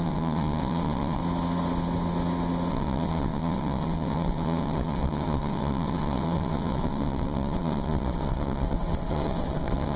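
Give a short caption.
Yamaha WaveRunner jet ski running at steady cruising speed: a constant engine drone over the rush of the jet wash and spray, with wind on the microphone.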